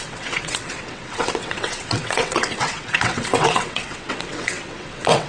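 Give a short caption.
Clear glue-and-dish-soap slime being kneaded, pressed and stretched by hand against a glass dish: faint, irregular sticky clicking and crackling.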